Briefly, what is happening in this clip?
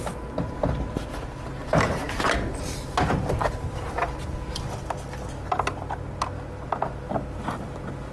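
Flathead screwdriver loosening hose clamps on an intake hose.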